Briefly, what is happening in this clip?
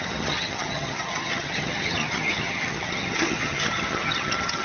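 Heavy rain falling on bare dirt ground, heard as a faint steady hiss.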